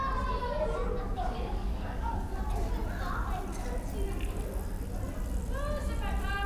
L'Hocaille, Ottignies-Louvain-la-Neuve, Belgique - Going to the swimming pool
A second group of children is arriving in the street and they walk to the swimming pool.